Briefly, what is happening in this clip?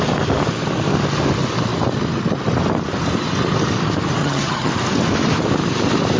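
Motorcycle engine running steadily while riding in traffic, mixed with a haze of wind and road noise, heard through a helmet-mounted phone's microphone.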